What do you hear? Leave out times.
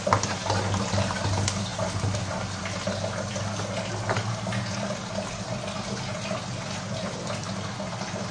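Sliced onions, garlic, curry leaves and dried chillies frying in hot oil in a wok: a steady sizzle scattered with small pops and crackles.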